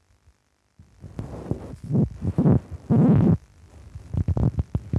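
Handling noise: muffled low thumps and rubbing right on a phone's microphone held against a lying dog's body, starting about half a second in and coming in two spells.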